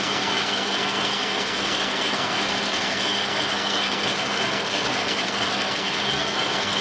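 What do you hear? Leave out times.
Large bandsaw running and cutting through a thick wooden log: a loud, steady sawing noise with a high whine and a low hum.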